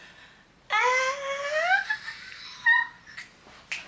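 A woman's voice giving a long rising squeal, followed by a short vocal sound about two seconds later and a brief click near the end.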